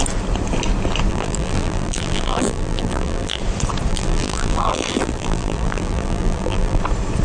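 Close-miked mouth sounds of eating soft cream cake: wet smacking and sucking of cream off the spoon, with small tongue and lip clicks. Louder wet bursts come just after the start, about two seconds in and about four and a half seconds in.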